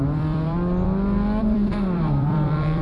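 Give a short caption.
Car engine heard from inside the cabin.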